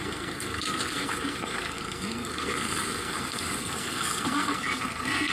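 Suzuki Jimny 4x4's engine running at low revs as it crawls down a rocky, rutted trail, with a couple of sharp knocks about a second in.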